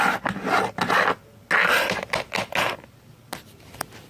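Small plastic toy figure being moved across a wooden tabletop: a quick run of short scraping and tapping scuffs, then two sharp clicks near the end.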